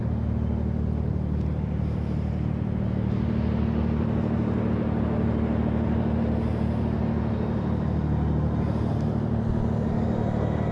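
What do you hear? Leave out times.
Steady low engine hum.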